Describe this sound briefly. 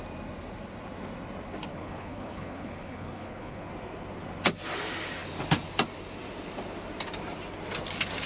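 Semi-truck diesel engine idling with a steady low hum.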